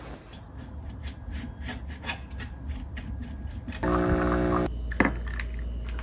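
Small clicks and knocks of an espresso portafilter and its parts being handled at a home espresso machine. About four seconds in, the machine starts with a buzzing tone for about a second, then settles into a low steady hum.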